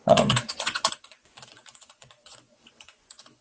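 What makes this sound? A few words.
keyboard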